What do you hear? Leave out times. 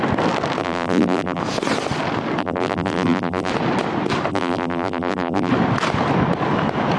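Many fireworks going off at once: a continuous mass of bangs, pops and crackling from rockets and firecrackers.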